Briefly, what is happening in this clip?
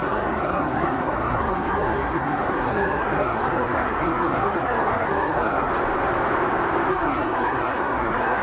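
Steady cabin noise of a Boeing 717 airliner in flight: the rush of airflow with the hum of its rear-mounted Rolls-Royce BR715 turbofans.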